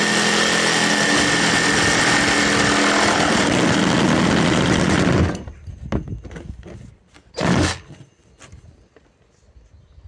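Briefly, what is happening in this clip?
Cordless reciprocating saw running with its blade against a black pipe. A short burst comes first.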